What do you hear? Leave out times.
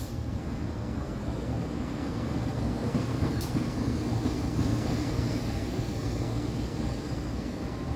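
CC 201 diesel-electric locomotive running light through a station.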